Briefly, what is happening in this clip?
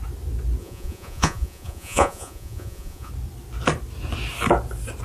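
Cards being handled and set down on a tabletop: about a dozen short, sharp clicks and taps at irregular intervals.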